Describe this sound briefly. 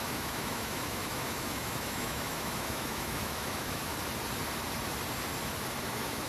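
Homemade turbocharger-based jet engine running on a test stand: a loud, steady rushing noise with a faint high whine.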